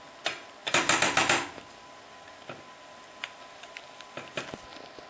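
Kitchen utensil rapping on a stainless steel saucepan, with one knock and then a quick run of about six sharp knocks about a second in, shaking crème fraîche off into the courgettes. A few faint clicks follow.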